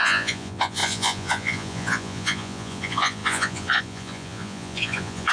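Scattered small clicks and taps of a Samsung 860 EVO SSD and its SATA connector being handled and pressed into a 2012 MacBook Pro's drive bay, with a short rustle at the start.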